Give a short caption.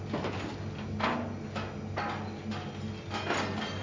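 Noise-art performance sound.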